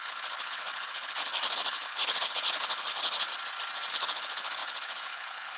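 Scratching of a seismograph pen drawing a trace across paper, a fast, fine rasp that grows louder in the middle and dips briefly a little over one and a half seconds in.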